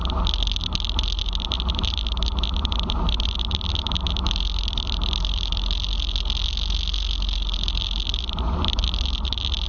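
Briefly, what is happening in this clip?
Wind buffeting the microphone with a steady low rumble, over the constant hiss and splash of water rushing past the hulls of a Hobie Cat catamaran sailing fast.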